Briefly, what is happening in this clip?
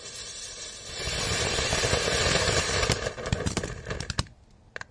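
Small consumer fireworks from a Standard Fireworks Lucky Star selection box.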